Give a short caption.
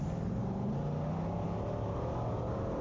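Limited modified race car's V8 engine heard from inside the cockpit, running at part throttle on a slow caution lap. Its pitch steps up and down several times as the throttle is opened and eased.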